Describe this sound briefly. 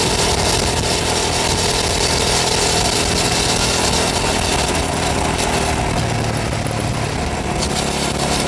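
2006 Hyosung GT650S V-twin engine running on the road, its pitch rising and falling with the throttle, now firing on both cylinders after a carburettor clean. Wind rushes over the bike-mounted microphone throughout.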